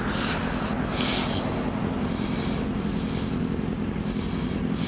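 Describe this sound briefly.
A vehicle engine idling steadily, a low even hum.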